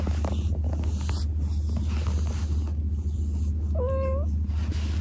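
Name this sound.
cat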